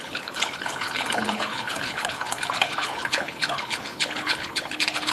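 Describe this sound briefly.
Silicone whisk beating cornstarch into cold milk in a stainless steel saucepan: steady swishing and sloshing of the liquid with a quick patter of small ticks, dissolving the cornstarch before the pan is heated.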